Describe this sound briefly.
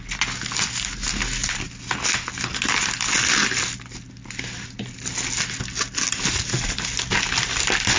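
Cardboard packaging being slit with a pocket knife and torn open by hand: irregular crinkling, tearing and scraping, with a couple of short pauses.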